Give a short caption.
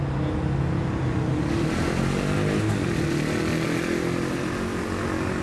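City street traffic.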